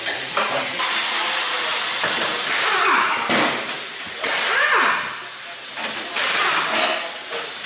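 Compressed-air hiss at tyre-shop work, with several louder bursts from an air-hose-driven tool. In some bursts the pitch falls steeply as the tool winds down.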